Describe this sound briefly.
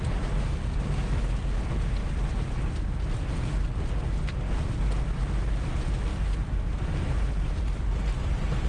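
Car driving in the rain, heard from inside the cabin: a steady low rumble of road and wind noise with rain on the car.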